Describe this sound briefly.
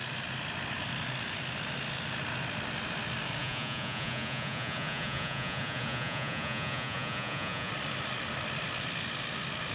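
ATR-72 turboprop engines running with the propellers turning, a steady whine and propeller drone.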